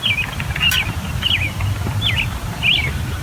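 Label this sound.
bird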